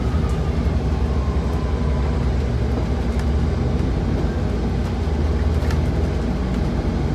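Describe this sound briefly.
A New Flyer XDE40 diesel-electric hybrid city bus under way, heard from inside.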